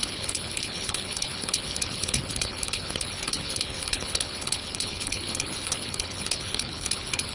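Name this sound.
clock movement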